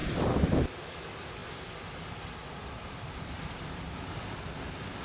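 Wind buffeting the microphone over storm surf washing up a pebble beach. About half a second in it cuts off suddenly to a steady, even hiss of distant surf breaking on rocks.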